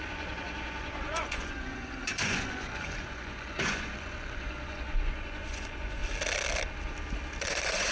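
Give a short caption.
Tractor diesel engine running at a steady speed.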